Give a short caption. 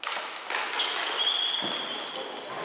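Ball hockey play echoing in a sports hall.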